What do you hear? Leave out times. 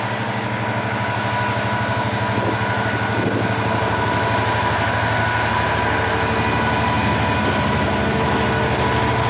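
Diesel locomotive hauling a passenger train as it approaches.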